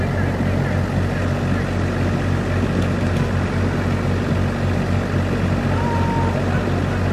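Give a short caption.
A steady, loud, low mechanical hum like a running engine, unchanging throughout, with a few faint sharp pops.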